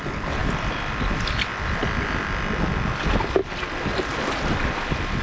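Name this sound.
wind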